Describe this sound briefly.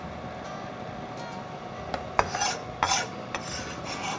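A kitchen knife scraping across a wooden cutting board.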